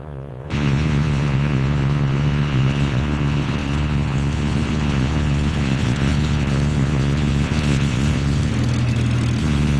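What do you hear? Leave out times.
Hawker Hurricane's Rolls-Royce Merlin III V12 engine and propeller running as the fighter flies low with its wheels down and draws away, fading and dropping slightly in pitch.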